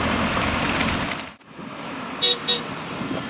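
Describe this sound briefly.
Fendt 930 Vario TMS tractor with its MAN engine running steadily while its Franzosi manure spreader flings sludge.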